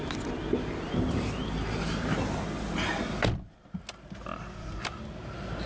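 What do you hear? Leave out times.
A person getting into a Kia Rio's driver's seat: rustling and small clicks of handling.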